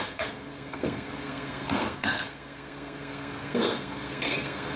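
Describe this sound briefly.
Hammer blows on metal during a transfer case teardown.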